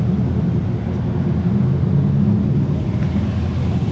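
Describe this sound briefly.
A car engine running steadily, a low rumble.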